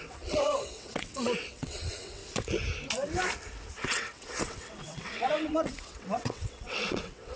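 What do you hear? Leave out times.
Footsteps on a rough stone path and stone steps, a series of sharp, irregular knocks, with brief snatches of indistinct voices in between.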